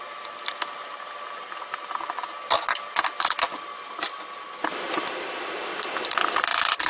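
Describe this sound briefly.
Screwdriver clicking and scraping on rusted screws in a RIDGID shop vac's plastic motor housing, one screw with its head rusted away. Scattered clicks and knocks, with two longer bouts of scraping.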